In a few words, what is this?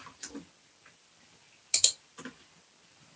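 computer mouse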